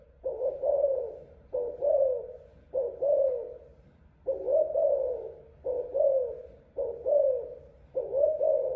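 Caged spotted dove of Malaysian stock cooing: a long run of low, rolling coo phrases, each about a second long, following one another with only brief pauses.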